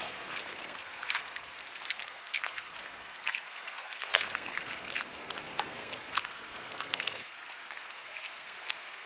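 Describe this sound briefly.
Small choppy waves lapping and splashing irregularly against a camera mount sitting just above the lake surface.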